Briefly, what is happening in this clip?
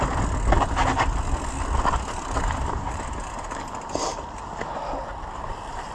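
Mountain bike riding down a rocky trail: tyres rumbling over loose stones and the bike rattling, with wind buffeting the microphone.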